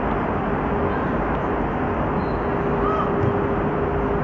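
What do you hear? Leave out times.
Open-air ambience of a football ground: a steady rushing background noise with a faint steady hum and a few faint, distant calls.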